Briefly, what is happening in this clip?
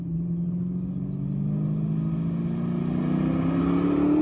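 1973 Camaro restomod's engine accelerating toward and past the listener.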